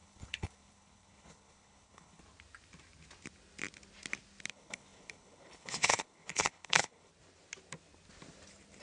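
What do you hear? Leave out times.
Scattered light clicks and knocks from someone moving about a small room while handling the camera.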